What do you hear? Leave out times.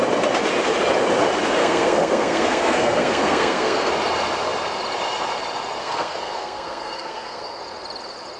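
VIA Rail's Canadian passenger train passing close by.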